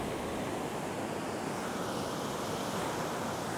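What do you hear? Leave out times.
Steady rush of surf breaking and washing up a beach, with some wind.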